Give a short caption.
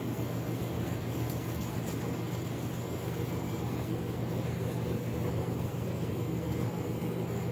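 Air conditioner running with a steady low hum and a constant rushing noise.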